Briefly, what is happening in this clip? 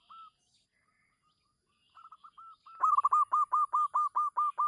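Zebra dove (perkutut) cooing.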